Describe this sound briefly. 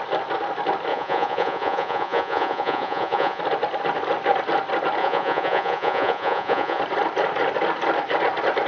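Bathroom tap running, its stream of water pouring onto and into a water-filled condom in the sink.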